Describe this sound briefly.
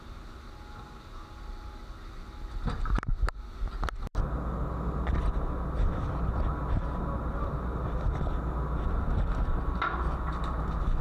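A few sharp knocks.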